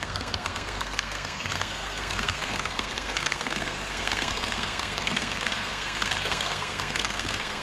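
HO scale model Twilight Express passenger coaches rolling past on KATO Unitrack viaduct track: a steady rattling clatter of small metal wheels on the rails, dotted with quick little ticks, over a low hum.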